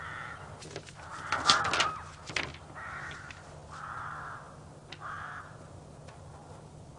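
Crows cawing: a run of short harsh calls roughly a second apart, with a louder clattering burst between one and three seconds in. A faint low hum runs underneath.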